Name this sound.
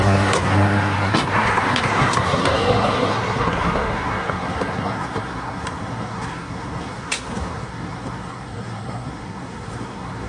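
car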